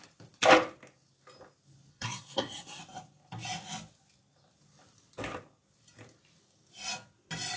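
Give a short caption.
Kitchen knife on a bamboo cutting board.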